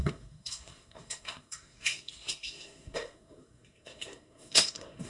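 Scattered light clicks and taps of cooked shellfish being shelled by hand, with one sharper click about four and a half seconds in.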